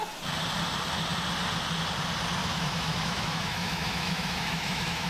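Vacuum loader drawing green coffee beans up a hose into a coffee roaster: a steady low hum under a rushing hiss. It starts suddenly about half a second in, after a burst of laughter.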